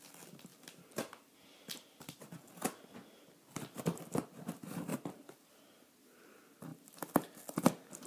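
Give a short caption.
A knife slitting packing tape and scraping at a cardboard box, with irregular scrapes, tearing and crinkling.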